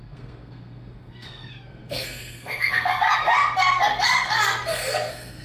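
Kitten meowing: a short falling meow about a second in, then a loud run of quick, high meows, about four a second, mixed with a girl's laughter.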